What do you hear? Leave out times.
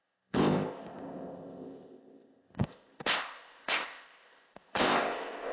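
A string of about seventeen sharp bangs at irregular intervals, simulated battle fire for an infantry movement drill in woodland.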